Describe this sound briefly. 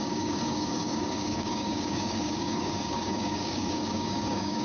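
Laser cutting machine running while its head cuts lettering into leather: a steady, even machine noise with a constant whine, and no breaks or knocks.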